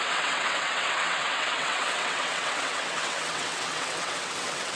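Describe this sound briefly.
Hail and heavy rain drumming on clay-tiled roofs in a dense, steady hiss.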